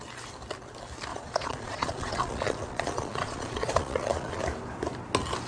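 Wooden spoon stirring sugar, oil and eggs together in a glass mixing bowl, with irregular light clicks of the spoon against the glass.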